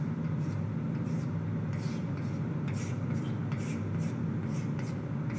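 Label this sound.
chalk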